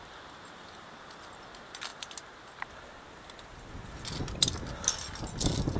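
Metal clinks and jangles of via ferrata climbing gear, carabiners on the steel cable, a few sharp clicks at first and more near the end. From about four seconds in, a rising low buffeting and rustle of wind on the camera microphone joins them.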